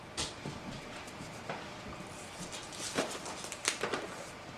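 A few sharp, scattered clicks and faint crinkling: a plastic candy wrapper being pulled open, with a dog's claws clicking on the floor.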